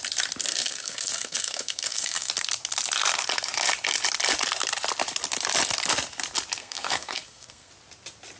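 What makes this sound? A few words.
plastic wrapper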